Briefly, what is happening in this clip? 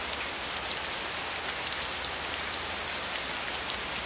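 Steady rainfall: an even hiss thick with the patter of individual drops.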